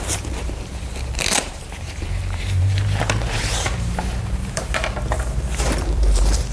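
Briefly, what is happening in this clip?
Rustling and scraping of a pop-up travel cot's fabric as its struts are pulled out of their sleeves, with a few short, sharp ripping sounds.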